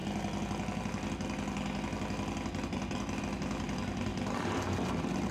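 Harley-Davidson Road Glide's 131 cubic-inch V-twin, with Screaming Eagle heads and a Road Rage III exhaust, running at a low, loping idle. Its note swells briefly about four seconds in.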